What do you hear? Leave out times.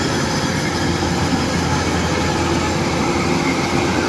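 Kubota DC-105X tracked combine harvester running steadily as it cuts rice, its diesel engine and machinery giving a continuous even drone.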